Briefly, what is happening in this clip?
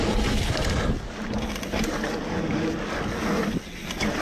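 Mountain bike rolling along a dirt trail: wind rushing over the microphone and tyre noise, with several sharp knocks as the bike goes over bumps.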